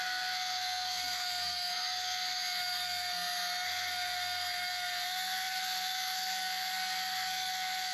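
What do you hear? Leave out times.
Narrow belt sander running with a steady high whine while a small bolt is ground against its belt; the pitch dips slightly under load.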